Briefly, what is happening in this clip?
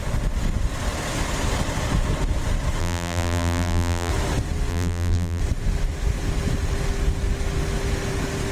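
Steady low engine rumble with wind noise on the microphone.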